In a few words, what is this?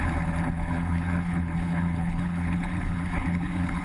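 dune buggy engine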